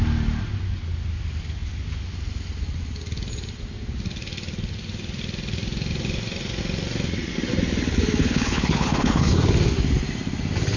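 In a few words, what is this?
ATV engine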